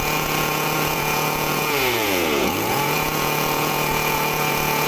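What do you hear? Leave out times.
HiKOKI (Hitachi) CG23 23 cc two-stroke brush cutter engine running at high throttle, a crisp engine note.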